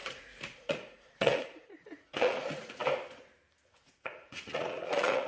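A Labrador puppy nosing and shoving a small plastic bowl across a hard floor: several sharp plastic knocks and clatters, then a short pause, then a longer stretch of scraping and rattling near the end.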